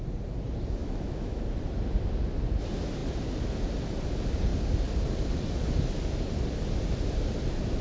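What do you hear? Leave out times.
Water rushing over a spillway in a steady, loud noise, with wind buffeting the microphone in gusts.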